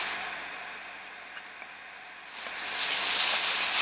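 Soft rustling handling noise, dying away about a second in and picking up again a little past halfway, with a couple of faint ticks.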